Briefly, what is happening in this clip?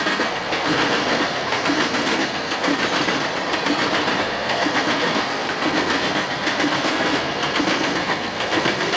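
Florida East Coast Railway freight train of open-top hopper cars rolling past close by: a steady rumble and rattle of the cars, with the regular clickety-clack of wheels passing over rail joints.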